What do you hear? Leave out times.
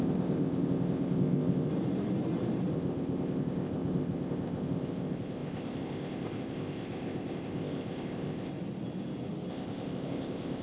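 Steady, low cabin noise of a jet airliner in flight: engine and airflow noise heard from inside the cabin.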